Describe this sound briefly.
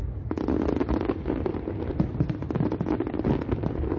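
Aerial fireworks display.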